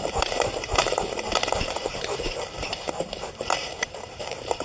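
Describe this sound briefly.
Rustling and knocking from a GoPro strapped to a dog's back as the dog moves: fur brushing the camera housing, with a run of sharp clicks and knocks.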